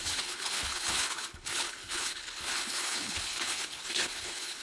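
Thin plastic bag crinkling as hands unwrap small plastic accessories, with two sharper clicks near the end.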